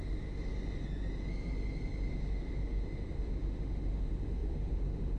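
Steady low background rumble with a faint, high, thin whine over it that steps up slightly in pitch about a second in.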